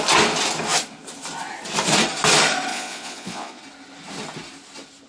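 Handling noises as a pigeon is caught by hand on a wire cage top: a run of rustles and small clicks, one sharp click about two and a half seconds in, then fading to quiet.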